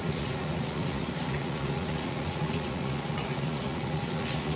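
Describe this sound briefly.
A wooden spatula stirs and scrapes chicken in a metal pot, over a steady rushing noise with a low hum.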